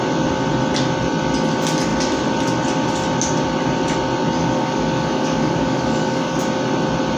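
Steady electrical hum with faint scattered clicks and crackles of hands tearing apart roast chicken, most of them between about a half and three and a half seconds in.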